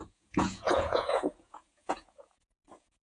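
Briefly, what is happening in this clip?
Close, wet eating sounds of people chewing and smacking their lips over rice and curry eaten by hand, picked up by clip-on microphones: three louder bursts of mouth noise with short smacks and clicks between them.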